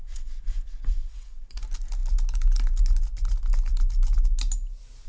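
Typing on a computer keyboard: a couple of single clicks, then a fast run of keystrokes from about one and a half seconds in that stops shortly before the end, over a steady low hum.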